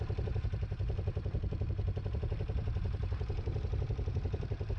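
ATV engine idling steadily with a rapid, even low pulse.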